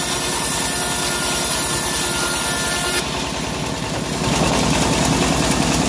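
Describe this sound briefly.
Homemade bandsaw mill sawing old teak: the engine that drives it runs steadily under the hiss of the blade cutting the wood.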